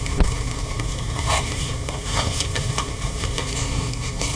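Scissors cutting colored paper in a few soft snips and rustles, with one sharp click about half a second in.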